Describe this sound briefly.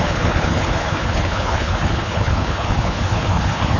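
Lexus RX350's 3.5-litre V6 idling steadily, a constant even hum.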